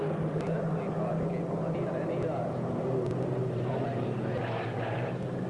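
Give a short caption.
Engines of several small saloon race cars running together in a steady drone as they lap the track, swelling a few times as cars pass.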